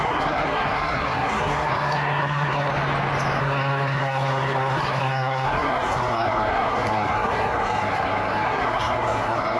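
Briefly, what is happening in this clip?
Steady rumble of distant traffic, with a low engine-like drone that wavers in pitch, and faint high bird chirps now and then.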